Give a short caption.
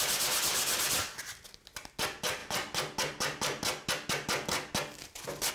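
Coarse grit-60 sandpaper rubbed by hand along the iron-on edge banding of a melamine window board, sanding the banding's rounded front edge down flush. First come a few longer strokes with short pauses.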